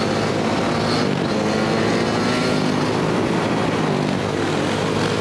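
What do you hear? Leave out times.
Suzuki RM85 two-stroke dirt bike engine running at a fairly steady pitch under the rider, mixed with the engines of the nearby quad and another dirt bike.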